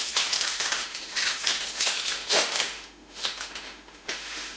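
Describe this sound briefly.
Foil wrapper of a Yu-Gi-Oh! booster pack crinkling and crackling in the hands as it is torn open.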